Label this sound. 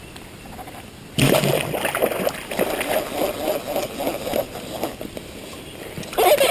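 bow shot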